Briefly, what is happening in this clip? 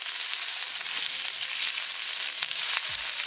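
Sliced onion, ginger, garlic and green chili sizzling steadily in hot olive oil in a wok, stirred with a wooden spatula that gives scattered light scrapes and taps against the pan.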